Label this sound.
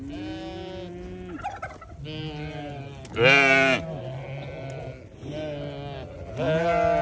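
sheep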